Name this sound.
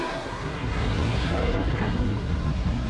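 wind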